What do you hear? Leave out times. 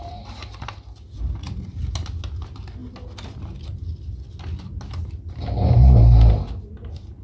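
Origami paper being folded and creased by hand: soft rustling and crackling with scattered light taps.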